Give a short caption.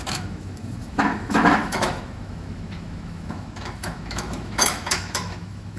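Rubber outer cover of a two-wire hydraulic hose being scraped and peeled off with an old hacksaw blade, down to the steel wire braid.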